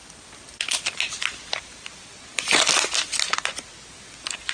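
Small clear plastic zip-lock bag crinkling as it is handled, in two bouts of quick, sharp crackles with a few more near the end.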